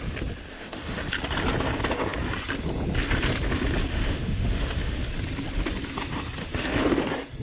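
Cannondale Jekyll full-suspension mountain bike riding fast down a loose dirt singletrack: a steady rough rumble of tyres rolling over dirt and fallen leaves, with a few louder rough patches and knocks from bumps.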